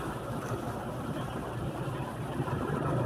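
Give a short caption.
Motorcycle riding along a wet street: its engine running with a steady low hum under wind and tyre noise.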